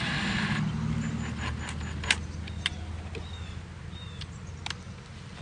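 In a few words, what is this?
vehicle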